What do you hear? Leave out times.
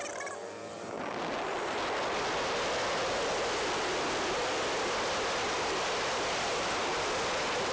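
Wind rushing over the microphone of a moving motorcycle, a steady loud rush that covers the engine.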